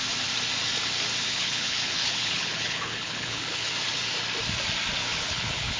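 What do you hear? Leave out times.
Chicken masala frying in an iron wok over a gas burner: a steady sizzling hiss.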